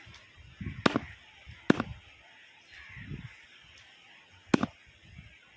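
A long knife chopping through a giant grouper's head on a wooden board. Four sharp blows, each landing with a dull thud on the wood, come one to three seconds apart.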